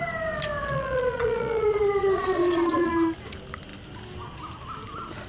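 A siren winding down: its steady tone slides down in pitch over about three seconds and then cuts off. It is the sunset siren that marks iftar, the time to break the Ramadan fast.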